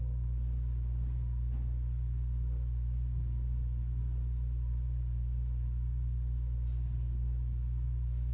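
Steady low hum with no change in level, the background drone of the church's sound feed.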